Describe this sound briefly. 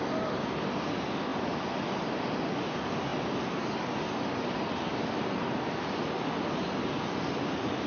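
Steady, loud rushing noise at a blast furnace tap hole, with the tap hole machine working at the hole and flame spraying out.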